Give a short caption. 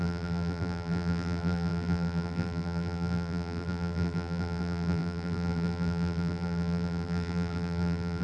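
Jet airliner cabin noise in flight after takeoff: a steady low engine and airflow rumble with two steady whining tones running through it, heard from inside the cabin.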